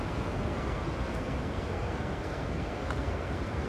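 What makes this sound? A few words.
waterfall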